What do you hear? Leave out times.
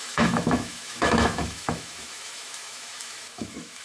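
Smashed beef burger patties sizzling steadily in oil in a non-stick frying pan over a low gas flame.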